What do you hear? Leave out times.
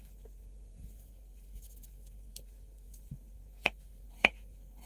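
Knife chopping on a cutting board: irregular sharp knocks, some in quick runs.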